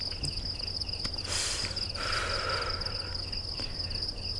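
Crickets trilling steadily over a low background hum, with a faint rushing sound about one and a half seconds in.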